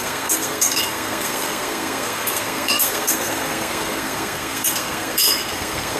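Spoon clinking against a ceramic bowl while eating: about eight light, irregular clinks with short ringing, the loudest near the end, over a faint steady hum.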